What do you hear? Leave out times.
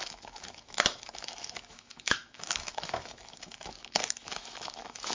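Plastic shrink wrap crinkling and tearing as it is peeled off a sealed trading-card box, with a few sharper snaps among the crackling.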